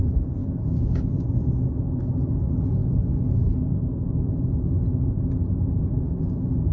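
Steady low rumble of tyre and engine noise heard inside the cabin of a car driving along a paved road.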